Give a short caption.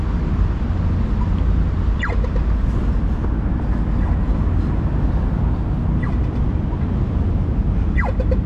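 Steady city road traffic: a continuous low rumble of passing vehicles, with a few brief clicks along the way.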